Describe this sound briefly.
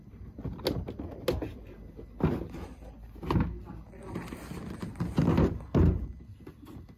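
Hollow plastic knocks and thunks as a Ford Fiesta MK6 headlight unit is set back into the front end and pressed into its mounts.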